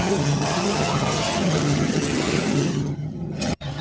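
A car engine revving hard, its pitch rising and falling repeatedly. It drops away about three seconds in, and the sound cuts off abruptly just before the end.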